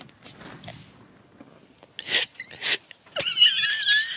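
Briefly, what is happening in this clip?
Stifled laughter.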